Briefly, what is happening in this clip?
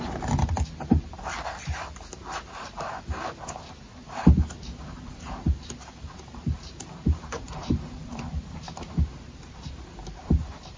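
Pages of a hardcover book being turned by hand.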